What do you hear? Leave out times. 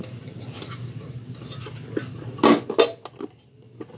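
Antique Preston mess kit's metal plate and skillet pressed together by hand into a closed, tight-fitting baker.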